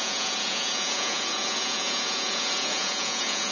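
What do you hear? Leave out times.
HDPE pipe extrusion line running: a steady, even machinery noise with a few faint steady tones.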